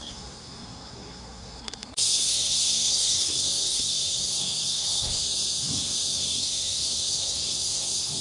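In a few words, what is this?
cicadas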